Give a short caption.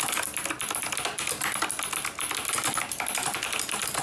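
Continuous fast typing on a Knewkey Rymek typewriter-style mechanical keyboard.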